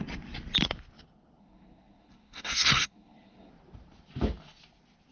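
Brief rustling and scraping handling sounds: a burst near the start with a sharp tap about a second in, another rustle around three seconds in, and a faint one near the end.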